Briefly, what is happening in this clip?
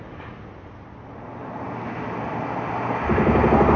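Mantis demolition machine's hydraulic hammer pounding the concrete top of the smoke stack.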